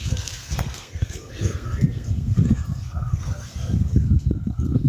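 Wet concrete mix poured from a bucket into a hole in a concrete floor, sloshing and splashing as it fills the hole, over an irregular low rumble.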